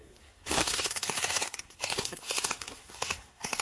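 Airsoft rifle firing on full auto in three bursts of rapid clicking shots. The first burst starts just under a second in and lasts about a second.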